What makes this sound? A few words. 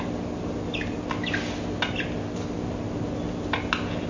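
budgerigar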